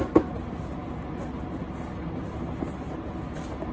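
Cardboard shipping case being handled: two quick knocks from the flaps or box walls, a fraction of a second apart, just after the start, then only faint handling noise as hands reach inside.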